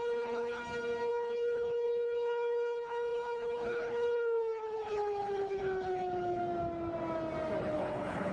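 Outdoor tornado warning siren sounding a loud, steady tone, then winding down, its pitch falling slowly from about halfway through. It is the warning for the tornado forming nearby.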